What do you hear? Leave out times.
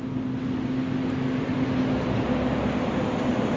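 A motor vehicle's engine running with a steady low hum over a road-traffic hiss.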